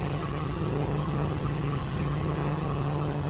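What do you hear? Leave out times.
Fast-electric RC tunnel-hull model boat running flat out: a steady motor and propeller drone.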